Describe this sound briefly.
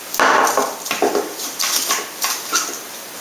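Handling sounds of a small plastic helmet light and its strap on a table: a run of short knocks and clicks as it is put down and things are moved.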